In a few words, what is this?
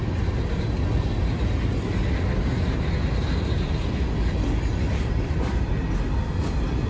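freight train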